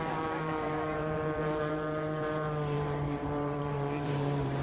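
Extra 330SC aerobatic monoplane's piston engine and propeller running at power, a steady drone whose pitch falls slowly.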